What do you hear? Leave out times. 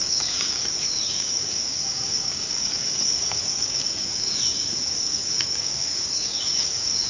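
Forest insects in a steady, high-pitched chorus. A few short falling whistles and a couple of faint clicks come and go over it.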